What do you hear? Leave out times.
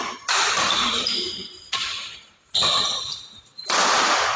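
Badminton rally.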